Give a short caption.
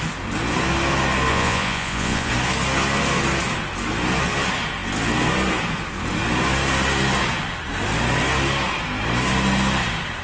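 Brush cutter's small petrol engine running while cutting grass.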